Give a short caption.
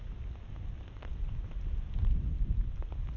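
Steady rain falling.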